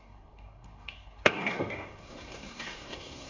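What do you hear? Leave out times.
Kitchen prep sounds. A few scattered knocks and clicks of a knife on a wooden cutting board.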